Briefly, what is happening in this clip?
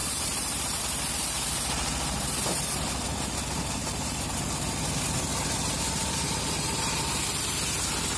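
Homemade log bandsaw sawing a teak log, driven by a stationary single-cylinder diesel engine that runs steadily throughout.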